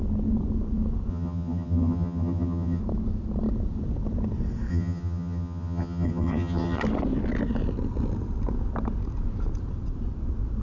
Ice skater on frozen lake...a solitary guy was ice skating around and around in a circle...in fresh powdery dry snow on the frozen solid lake...my 1st perspective was to the side, 2nd perspective was inside his circle...
강원도, 대한민국, 10 January 2021, 13:00